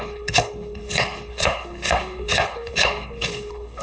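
Kitchen knife chopping carrot slices into thin strips on a bamboo cutting board, the blade striking the board about twice a second before stopping a little over halfway through.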